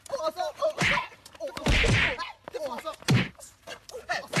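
Blows landing in a fistfight, punches and slaps as hard whacking hits: four of them, about a second apart.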